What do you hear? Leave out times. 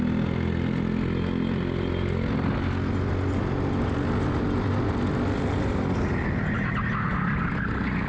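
Racing kart engine heard onboard at race speed, its revs dropping and climbing again several times as the kart brakes into corners and accelerates out.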